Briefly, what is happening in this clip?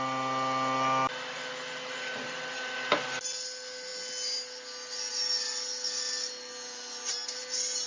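Table saw of a Hitachi combination woodworking machine running steadily while ripping a thick bark-edged slab of fresh tree trunk.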